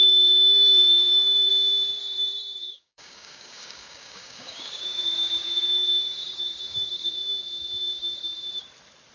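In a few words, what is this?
whistle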